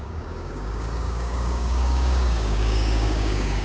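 A road vehicle passes, its engine and tyre noise swelling to a peak about two seconds in, then easing off.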